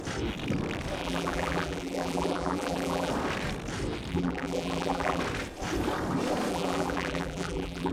Sound effects > Human sounds and actions
• I selected many burps and farts and I improved the quality of the sound via WaveLab 11's restoration. • I created an enhanced stereo experience by merging one stereo channel with one channel delay, one slightly different only-left audio file and one slightly different only-right audio file • I created one copy 4.5 semitones low-pitched and one copy 6.5 semitones low-pitched. • I used different AutoPan settings per channel in the mergedown. I improved and enriched the file in many mixdowns and I blended variations. It's a typical cesspit death metal intro/outro. ______________________________________________ Please mix diarrhea sounds with knife sounds to create a realistic evisceration sounds.